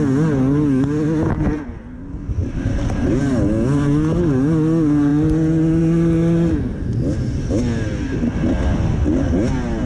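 Dirt bike engine under hard throttle, heard from the rider's own bike: revs dip briefly about two seconds in, climb and hold flat out for a couple of seconds, then drop back near seven seconds and rise again.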